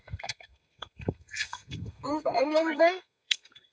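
Chewing and small wet clicks from people eating rice by hand off a banana leaf, with a short spoken phrase just past the middle and a sharp click near the end.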